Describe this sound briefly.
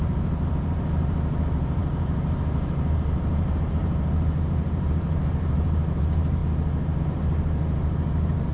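A vehicle's engine and tyre noise while driving: a steady low drone.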